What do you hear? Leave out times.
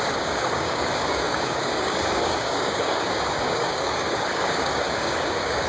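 Rapids on the Milwaukee River: fast water rushing in a steady, even hiss, with no breaks or changes.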